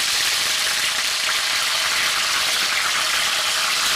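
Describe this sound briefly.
Green-chilli-marinated chicken leg pieces sizzling in hot oil in a wok.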